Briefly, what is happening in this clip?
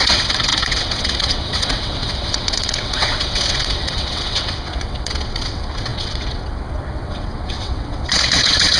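Airsoft electric guns (AEGs) firing rapid full-auto strings, a fast typewriter-like clatter of clicks.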